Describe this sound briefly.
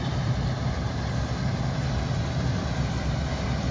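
Bizon Rekord combine harvester's diesel engine running steadily, with an even machine drone.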